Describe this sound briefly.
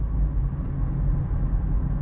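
Car interior road noise while driving.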